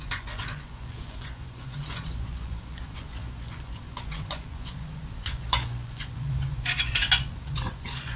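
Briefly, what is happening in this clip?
Close-up eating sounds of noodles being chewed, with scattered clicks and scrapes of a metal fork and spoon against a steel pot and a plastic container.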